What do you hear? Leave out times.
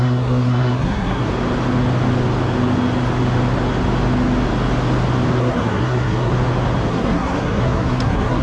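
SRT Red Line electric commuter train with a steady electrical and mechanical hum.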